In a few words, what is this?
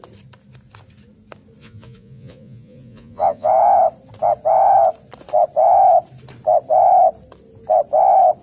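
dove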